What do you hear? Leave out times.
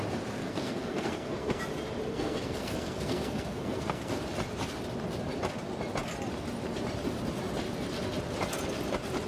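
Passenger coaches of a Myanmar Railways train rolling over a level crossing, the wheels clattering in an irregular run of clicks and clacks over a steady rumble.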